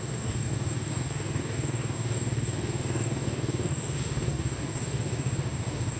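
A motor engine running steadily at low revs, a low even drone.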